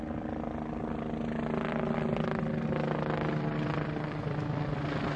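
Steady drone of an engine or motor-driven machine, holding one pitch throughout. Several sharp clattering knocks come between about one and a half and three and a half seconds in.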